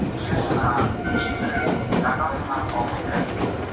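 Electric commuter train of the Iyo Railway Takahama Line running, heard from inside the cab: a steady rumble with a few clicks from the wheels over the track.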